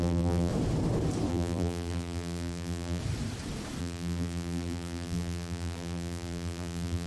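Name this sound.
thunderstorm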